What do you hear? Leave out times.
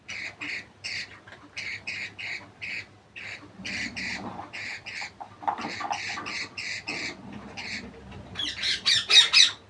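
Budgerigars chirping and squawking in rapid trains of high calls, in bursts separated by short pauses.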